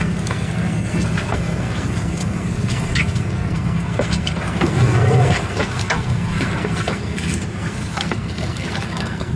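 Boat engine idling with a steady low hum, with scattered small splashes and knocks of water at the hull and a brief louder low swell about halfway.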